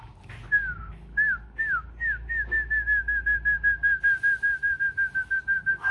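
A person whistling: four short falling whistles, then a quick run of short notes at one steady pitch, about five a second, going on past the end.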